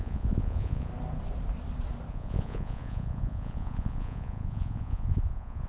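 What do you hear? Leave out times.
Wind buffeting the microphone as a steady low rumble, with a few short knocks of footsteps on a concrete slab.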